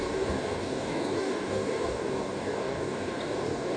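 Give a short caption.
Hair dryer running steadily, a constant blowing noise with a low motor hum.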